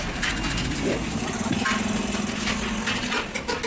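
Light clicks and taps of metal alternator parts and tools being handled. A steady low hum sounds for about a second and a half in the middle.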